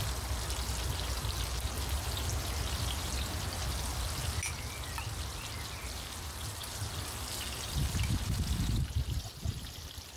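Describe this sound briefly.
Pork steaks sizzling and crackling in a cast iron skillet.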